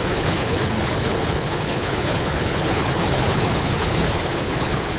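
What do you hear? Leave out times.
Steady rushing of whitewater: the Merced River's rapids and Vernal Fall pouring over granite. It is loud throughout, and its tone shifts abruptly a few times.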